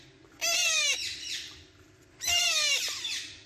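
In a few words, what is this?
parrot chick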